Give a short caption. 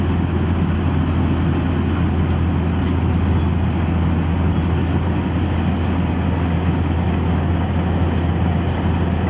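Kubota DC-105X combine harvester's diesel engine running steadily: a constant low drone under a dense, even machine noise that does not change.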